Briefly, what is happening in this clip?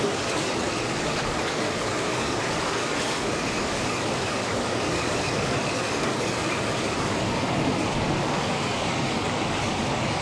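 Track-renewal train working: a steady, loud rumble and clatter of heavy rail machinery.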